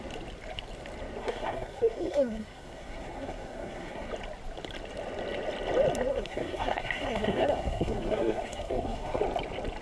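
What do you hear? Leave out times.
Underwater gurgling and bubbling heard through a submerged camera.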